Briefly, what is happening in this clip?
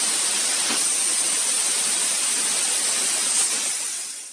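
Steady hiss of a CO2 laser cutter at work on wood, mostly the air-assist nozzle on the cutting head blowing air at the cut.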